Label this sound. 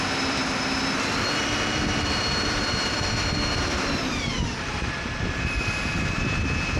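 wheel loader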